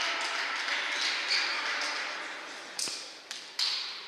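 Futsal ball kicked and bouncing in an echoing sports hall: sharp knocks at the start and three in quick succession about two and a half to three and a half seconds in, over a din of hall noise that fades away.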